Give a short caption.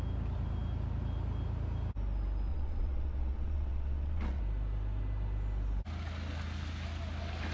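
Steady low engine drone, as of a fishing boat's engine idling alongside the quay.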